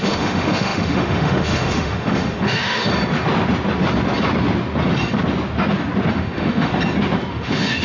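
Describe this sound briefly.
Freight train of coal hopper cars rolling past: a steady rumble of steel wheels on rail, clicking over the rail joints, with a few louder high-pitched screeches.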